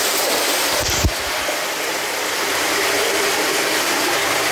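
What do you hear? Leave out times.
Hot water running steadily from a hose into a shallow pool, a continuous rushing hiss.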